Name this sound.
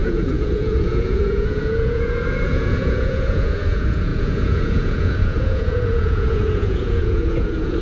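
go-kart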